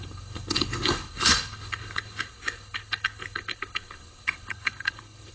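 Steel clutch discs and the side gear of a Dana 44 Powr-Lok limited-slip differential clicking and clinking as the gear is jiggled down onto the splines of the clutch pack in the case half. Two louder clanks come a little over half a second in, then many light rapid ticks, over a steady low hum.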